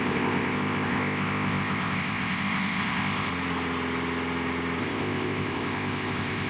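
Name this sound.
car engine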